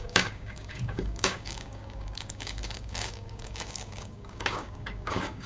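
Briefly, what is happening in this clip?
Cardboard box and clear plastic tray of a pair of earphones handled and opened by hand.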